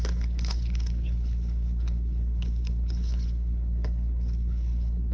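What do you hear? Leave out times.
Clear plastic binder sleeves rustling and crinkling in short, scattered bursts as photocards are slid in and out of the pockets, over a steady low electrical hum.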